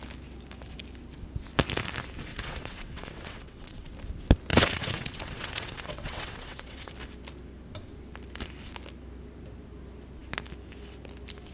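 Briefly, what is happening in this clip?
Fresh blocks of BSN gym chalk coated in pigment powder being crushed, making irregular crunching and crumbling, with several sharper, louder crunches among the softer ones.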